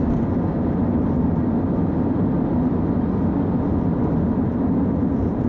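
Steady low rumble of a moving car's engine and tyres, heard from inside the cabin.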